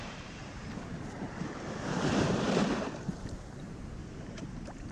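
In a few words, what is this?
surf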